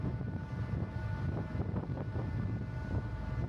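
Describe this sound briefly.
Fastcraft's engines running steadily under way: a constant low rumble with a steady whine above it. Wind is buffeting the microphone on the open deck.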